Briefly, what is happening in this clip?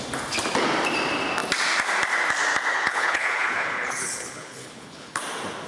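Table tennis match.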